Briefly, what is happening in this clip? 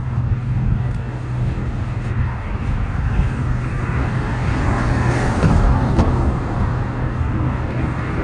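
Street traffic heard with wind buffeting the microphone.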